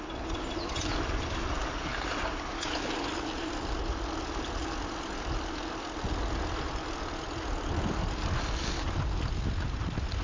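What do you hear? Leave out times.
A bicycle rolling along a paved path: tyres running on the tarmac and the bike rattling, with a steady hum.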